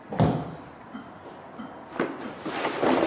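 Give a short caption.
Steel door of an old industrial oven or kiln being handled and shut.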